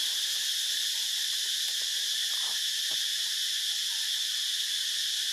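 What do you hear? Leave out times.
Steady, high-pitched insect chorus that drones without a break.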